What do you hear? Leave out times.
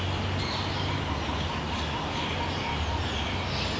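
Small birds chirping.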